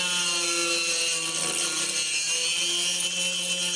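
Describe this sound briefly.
Black+Decker RT18KA rotary tool running at high speed with a small abrasive bit pressed against a tin can: a high whine whose pitch sags and recovers under the load, over a grinding rasp.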